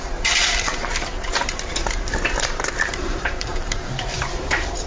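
Dense crackling made of many small clicks and short scratchy rustles: sugar sprinkles spilling and scattering across a wooden board as a sprinkle-covered cake is unmolded.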